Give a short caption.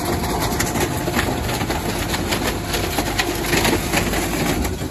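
Rear-loader garbage truck's compactor cycling: hydraulics whining steadily as the packer crushes hard waste in the hopper.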